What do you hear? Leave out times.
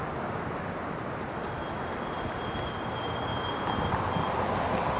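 Road traffic passing on a town bridge over a steady rushing background.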